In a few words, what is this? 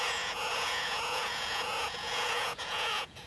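bird chicks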